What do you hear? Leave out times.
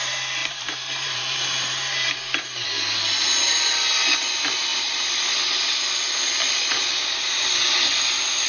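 Motor-driven Geneva drive running steadily and quietly, its cam and ball-bearing follower indexing a six-slot Geneva wheel. A few light clicks come through.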